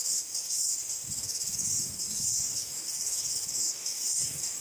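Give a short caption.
Crickets chirping in a steady, high, continuous trill.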